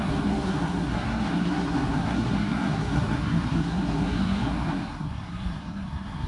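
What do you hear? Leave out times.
Diesel engine of a JCB 3DX backhoe loader running steadily under load as it pushes and levels soil with its front bucket.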